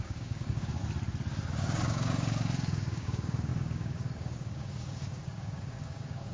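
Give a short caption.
Road traffic: a steady low engine hum.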